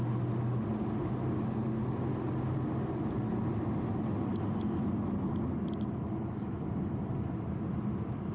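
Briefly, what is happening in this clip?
Porsche Cayman GT4's naturally aspirated flat-six running at low revs while the car rolls gently downhill, heard from inside the cabin over steady tyre and road noise.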